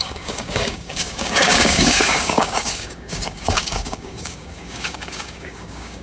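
Small plastic nursery pot scooped through loose potting mix with perlite in a plastic tub: a gritty scraping rustle about two seconds in, and a single sharp tap of the pot against the tub a little later, then fainter rustling.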